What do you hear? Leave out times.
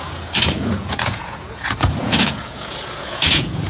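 Skateboard wheels rolling on concrete, broken by about ten sharp clacks as the board pops, lands and strikes ledges and coping.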